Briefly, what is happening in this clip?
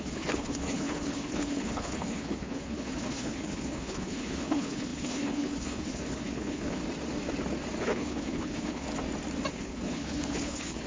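Hydraulic excavator's diesel engine running steadily under working load, heard from the operator's cab, with a constant hum from the engine and hydraulics. Occasional short clicks and knocks come as the bucket scrapes brush and soil.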